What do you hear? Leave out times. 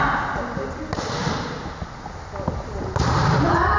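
Sharp volleyball impacts on the hard sports-hall floor and off players' hands, among women players' shouts and calls.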